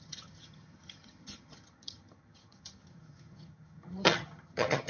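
Scissors cutting through fabric in a series of short snips, with a brief voice sound about four seconds in.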